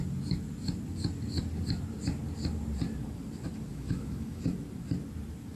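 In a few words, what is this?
knitting loom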